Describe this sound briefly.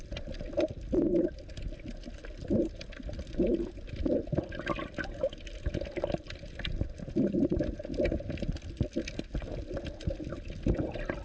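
Muffled underwater rushing and bubbling picked up by a submerged camera, swelling and fading unevenly, with scattered short clicks and knocks.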